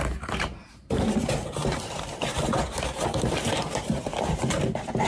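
Plastic lure packaging and a cardboard box being handled and rummaged through: crinkling and rustling, with a few clicks at first and then a dense run of small crackles from about a second in.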